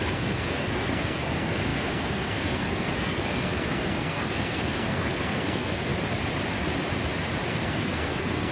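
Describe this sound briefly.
Rain-swollen creek rushing through rapids: a steady, unbroken rush of water.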